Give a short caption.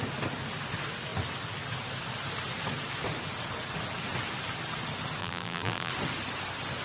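Fountain jets splashing into a pool, a steady rain-like hiss, heard from an open miniature train running alongside. Occasional light clicks from the train's wheels on the track and a steady low hum run underneath.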